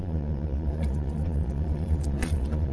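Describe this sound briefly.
Steady low rumble of a car idling, heard from inside the cabin.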